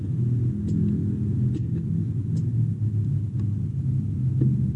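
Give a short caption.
Steady low background rumble, with a few faint light clicks.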